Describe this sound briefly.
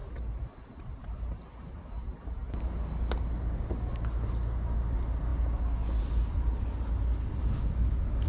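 Wind rumbling on the microphone.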